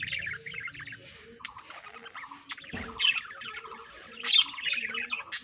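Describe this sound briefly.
Caged budgerigars chirping in short, sharp calls.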